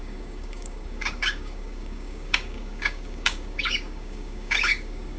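Budgerigars giving a run of short chirps, starting about a second in.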